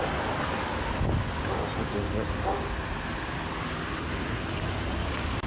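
City street traffic: cars passing on the road with a steady low rumble, rising briefly to a louder swell about a second in.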